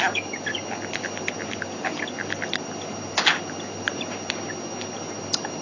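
Budgerigar chattering: a rapid, continuous run of short high chirps and clicks, with one louder, harsher burst about three and a half seconds in.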